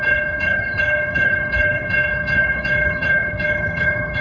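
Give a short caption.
Level crossing warning bell ringing on a steady regular beat as a freight train approaches.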